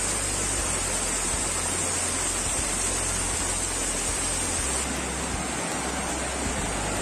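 Steady rushing of water from a tall jungle waterfall, about 100 m high, and the rocky stream below it: an even, unbroken hiss.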